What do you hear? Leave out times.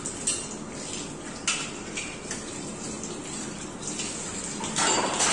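Tap water running into a stainless steel sink while dishes are washed by hand, with scattered clinks of glasses and crockery knocking together.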